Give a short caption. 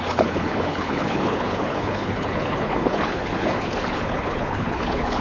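Sea kayak moving through choppy water: water splashing and rushing against the hull and paddle blades dipping and splashing with each stroke.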